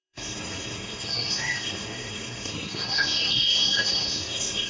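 Jungle ambience: bird calls and chirps over a steady forest hiss. It starts abruptly about half a second in and is loudest around the middle.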